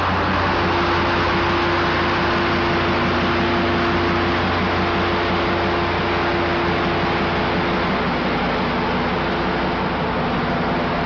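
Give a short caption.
Diesel engines of Brookville BL20GH locomotives running loud and steady as they roll slowly past close by.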